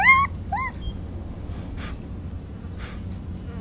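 Puppy giving two high-pitched yips right at the start, a longer wavering one then a short rising one, then falling quiet.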